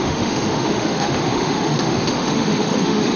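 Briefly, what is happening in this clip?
Steady rushing noise with a few faint clicks.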